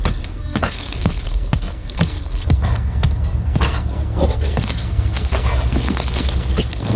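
A digging tool striking hard, dry soil about twice a second, then hands scraping and tossing loose clods and dirt. A low rumble rises underneath from about two and a half seconds in.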